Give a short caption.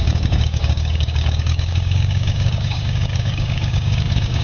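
Small high-wing propeller plane's engine and propeller droning steadily as heard inside the cabin while the plane rolls along the airstrip, with a deep low hum under a constant hiss.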